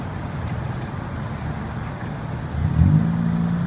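Steady low road and engine rumble heard from inside a moving car. About three seconds in, a low engine note rises and then holds steady as the car speeds up.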